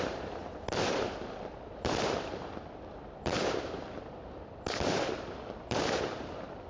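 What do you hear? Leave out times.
Fonti Pirotecnica Extreme, a 36-shot 20 mm firework cake, firing shot after shot.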